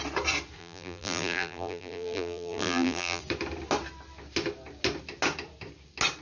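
Metal spatula scraping and clanking against a wok, stir-frying cubes of fried tofu in irregular strokes that come faster in the second half.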